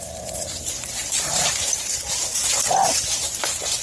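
Dogs vocalising as they play over a soccer ball: low growling, then one short, loud bark about three seconds in.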